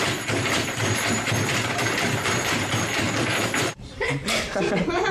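Hand-shaken plywood shake table rattling and knocking against the boards and boxes beneath it, a fast, even clatter of several knocks a second, which is the 'earthquake' test of a stir-stick tower. It cuts off suddenly about four seconds in, and voices follow.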